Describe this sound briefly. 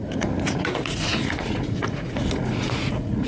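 Paper rustling and swishing as the pages of a spiral-bound notebook are turned and handled.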